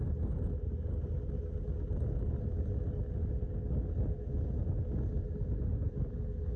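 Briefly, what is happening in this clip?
A boat's engine running steadily under way: a constant low rumble with a steady hum above it.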